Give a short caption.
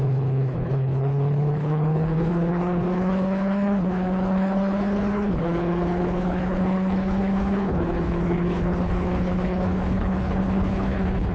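A March 783 Formula 3 car's Toyota Novamotor four-cylinder racing engine heard onboard at speed, climbing in pitch through the gears with a sudden drop at each gear change and falling away under braking before picking up again.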